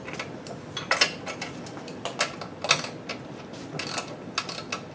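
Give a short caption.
Socket ratchet clicking in short, irregular runs as the motor mount bolts are snugged down, with a few sharper metal ticks between.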